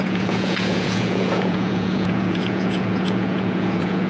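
A steady low hum, with a few faint light clicks in the first second as the brass temperature sensor is handled and threaded into the engine by hand.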